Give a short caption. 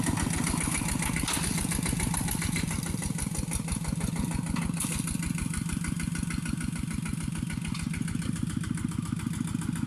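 Two-wheel walking tractor's single-cylinder diesel engine running steadily under load as it pulls a plough through dry soil, with a fast, even beat.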